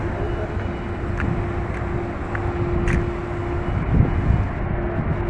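Steady outdoor rumble with wind on the microphone, under a faint steady hum that drops out briefly now and then.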